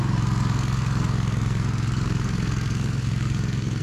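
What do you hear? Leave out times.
Small engines of walk-behind hay mowers running steadily under load while cutting grass.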